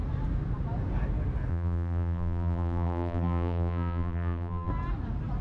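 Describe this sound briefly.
Street market ambience: people talking nearby over a steady low rumble of road traffic.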